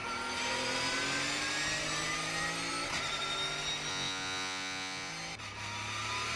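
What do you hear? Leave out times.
Porsche 991.2 GT3 Cup's flat-six engine heard from inside the cockpit, pulling through the mid revs. Its pitch rises steadily with each acceleration and drops at several short lifts off the throttle and gear changes.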